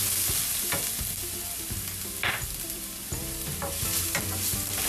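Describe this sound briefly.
Minced garlic sizzling in hot oil in a nonstick frying pan as a wooden spatula stirs and spreads it, knocking lightly against the pan.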